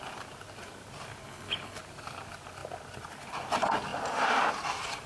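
Pages of a hardcover Bible being flipped through by hand: faint paper rustling at first, then a louder run of page rustles about four seconds in.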